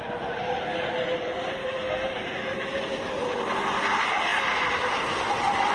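MAN tractor unit's diesel engine running hard as the cab-only truck drifts, a steady engine drone at first. In the second half the engine and tyre noise grow louder as the sliding truck comes closer.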